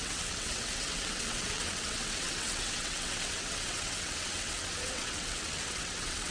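Heavy rain pouring onto pavement and road, a steady hiss.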